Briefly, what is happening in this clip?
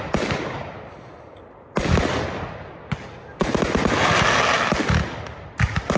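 Aerial fireworks going off in a rapid barrage of bangs and crackling.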